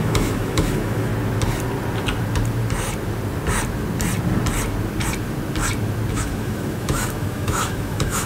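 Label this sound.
graphics tablet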